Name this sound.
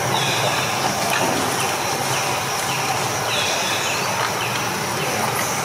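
ambience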